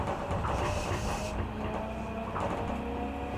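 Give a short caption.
Inside a JR 205 series electric train: the traction motors and gears whine, rising steadily in pitch as the train gathers speed, over a low running rumble. A few short clacks of the wheels over rail joints.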